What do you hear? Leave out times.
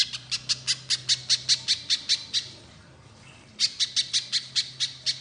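Little spiderhunter (pijantung pisang) singing in long runs of rapid, sharp repeated notes.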